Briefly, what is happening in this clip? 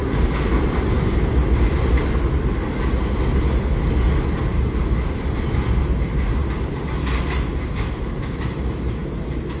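R46 subway train pulling away on elevated track.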